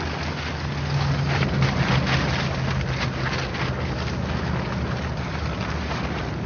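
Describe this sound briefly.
Wind buffeting a tent, heard from inside: the tent fabric and the loose tarp over its rain fly flapping and rattling without a break, over a steady low drone.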